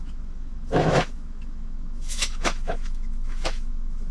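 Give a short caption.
A steady low hum under scattered light clicks, knocks and scrapes as round metal exhaust flanges are handled and traced around with a marker on a plastic tote lid.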